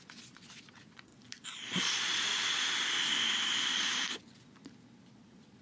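DotAIO Lite pod mod being drawn on. A click about one and a half seconds in, then about three seconds of air rushing through the device's airflow with a steady high whistle, cutting off suddenly.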